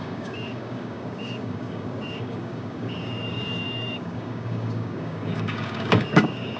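Bike-share docking station keypad beeping as a ride code is keyed in: three short high beeps about a second apart, one per button press, then a beep lasting about a second. Near the end comes another long beep with two loud clicks, as the dock accepts the code and its light turns green. Steady traffic noise runs underneath.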